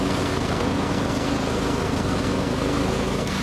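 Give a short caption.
Briggs & Stratton riding lawn mower engine running steadily under load with the blades cutting tall grass.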